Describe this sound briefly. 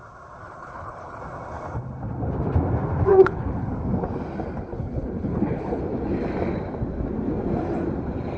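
A metre-gauge steam train rolling right over the rails above the camera: the wheels clatter and rumble steadily as the locomotive and coaches pass.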